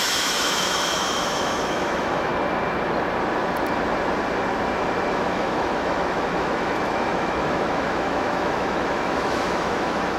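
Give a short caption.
A standing Taiwan Railway E400-series electric locomotive running its on-board equipment, a steady mechanical hum with a high whine.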